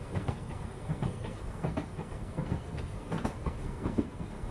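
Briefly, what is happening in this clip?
Toyama Chiho Railway 10020 series resistance-controlled electric train, on ex-Eidan 3000 series running gear, running between stations as heard from inside the car. The wheels clatter over rail joints under a steady rumble, with a thin whine that rises slowly in pitch.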